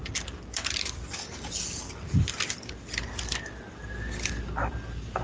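Scattered light clicks and brief rustles, handling noise over the call's audio, over a faint hiss.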